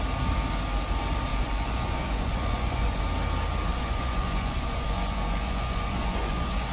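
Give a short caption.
WashTec rollover car wash at work.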